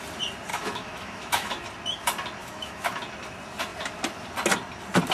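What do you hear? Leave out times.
Hand-pumped hydraulic engine crane being jacked up to lift an engine on its chain.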